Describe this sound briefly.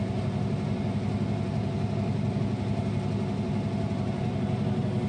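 Toshiba AW-J800A-PH top-loading washing machine spinning its drum at high speed: a steady motor hum with several held tones. The spin is running stably.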